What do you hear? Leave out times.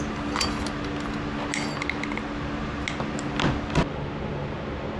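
Metallic clicks and clatter from the sprocket cover, chain and bar of a STIHL 015L chainsaw being taken off by hand, over a steady low hum.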